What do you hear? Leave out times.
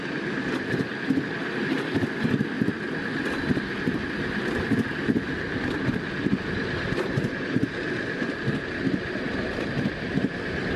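Ride-on miniature railway locomotive running along the track: the wheels rumble over the rails with frequent irregular clicks, under a steady high whine.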